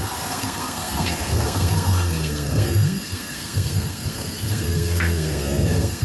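Water running from a bathtub tap and splashing as a wet French bulldog is rinsed under it, steady throughout.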